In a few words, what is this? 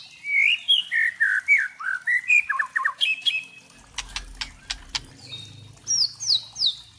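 songbird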